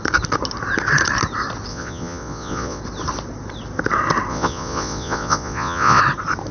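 Shiba Inu gnawing an Ezo sika deer bone, its teeth scraping and cracking on the bone in irregular sharp clicks, the loudest cluster about a second in.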